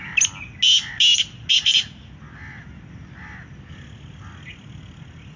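Black francolin calling: a loud, grating phrase of about four short notes between a half and two seconds in. Softer, more distant bird calls follow.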